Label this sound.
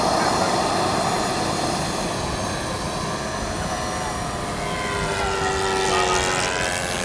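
model jet turbine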